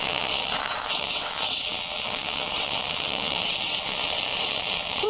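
Cutting torch flame burning with a loud, steady hiss, played into a clay crucible to remelt the glassy borax flux that is trapping the gold.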